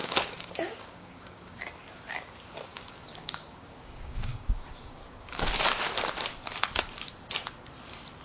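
Plastic snack bag of crispy noodles crinkling as it is handled and shaken, in short scattered bursts, the densest and loudest run about five and a half seconds in.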